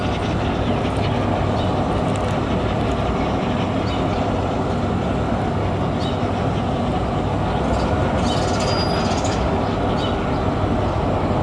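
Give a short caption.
Steady low rumble of a large cruise ship's engines and machinery carrying across the harbour as the ship sails slowly past.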